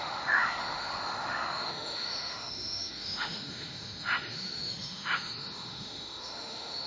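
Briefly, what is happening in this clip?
Insects trilling steadily at a high pitch, with several short, harsh, noisy calls over it.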